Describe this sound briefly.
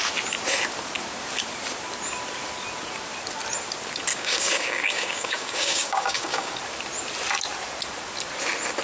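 A person eating noodles close to the microphone: chewing, slurping and wet lip smacks heard as many short, irregular clicks, with a few longer slurps and occasional clicks of a spoon and chopsticks against the pot.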